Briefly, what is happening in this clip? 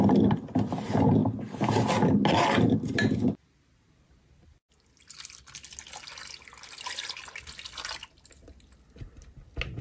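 Chef's knife cutting potatoes on a cutting board: a run of irregular knocks as the blade strikes the board.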